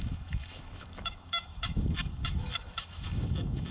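Nokta Anfibio metal detector sounding a rapid run of short, high-pitched beeps, about four a second, as its coil is swept over a dug hole. The signal turns out to come from a nail in the hole.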